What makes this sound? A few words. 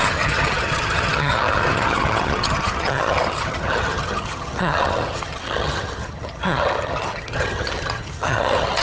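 breathing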